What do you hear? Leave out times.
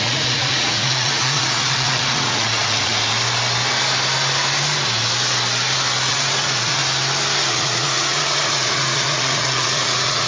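International 1066 Turbo pulling tractor's turbocharged six-cylinder diesel running flat out under the load of the pulling sled, a loud, steady drone.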